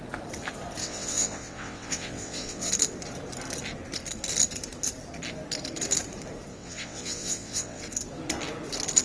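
Poker chips clicking against each other in quick, irregular light clicks.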